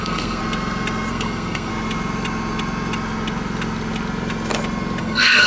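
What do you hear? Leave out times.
Car engine idling, heard from inside the cabin as a steady hum with faint scattered ticks.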